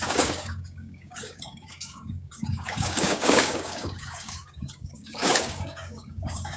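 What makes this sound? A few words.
waves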